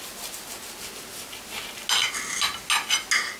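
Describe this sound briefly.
Steel kitchen knife cutting a soft sponge cake on a ceramic plate.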